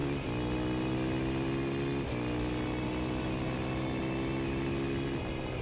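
Suzuki RM-Z450's single-cylinder four-stroke engine with an Akrapovic exhaust, pulling hard under acceleration, its pitch climbing with brief breaks about half a second and two seconds in as it shifts up. Near the end the throttle closes and the note drops away.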